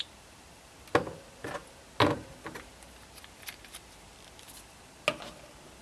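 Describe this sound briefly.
A few light clicks and knocks of handling.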